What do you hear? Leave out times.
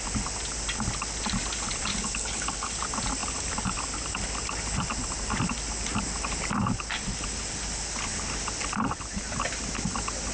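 Outdoor night ambience: a steady high-pitched hiss with scattered short knocks and clatter.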